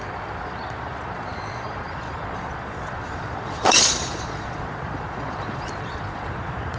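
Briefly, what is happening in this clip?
Golf driver striking a teed ball on a hard full swing.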